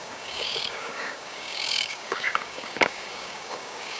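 Two short high-pitched animal calls about a second apart, then a sharp click about three seconds in.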